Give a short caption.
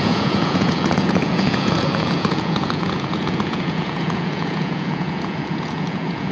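Freight train of container wagons passing through the station.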